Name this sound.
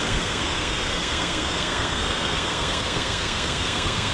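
running water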